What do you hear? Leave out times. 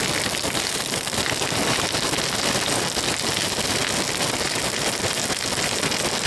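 Pork belly sizzling on a hot grill pan: a steady frying hiss with scattered small pops and crackles.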